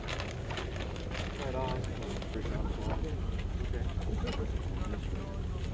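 Indistinct voices of soldiers talking near the gun over a steady low rumble, with a sharp knock right at the start and scattered light clinks of metal gear as the crew handles the M119 howitzer's equipment.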